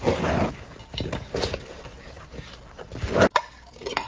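White foam packing sheets rustling and rubbing as ceramic plates are lifted out of their box, then a sharp clink about three and a half seconds in as one plate is set down onto another, with a lighter knock just after.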